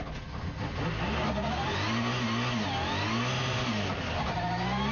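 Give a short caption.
Nissan VR38DETT twin-turbo 3.8-litre V6 of a drift car, heard from inside the cabin, revving hard with its pitch climbing and falling back again and again.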